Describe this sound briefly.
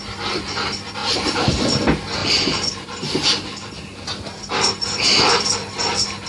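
Two Rottweilers panting hard as they jump at a dangled cat wand toy, with several sharp knocks as they leap and land.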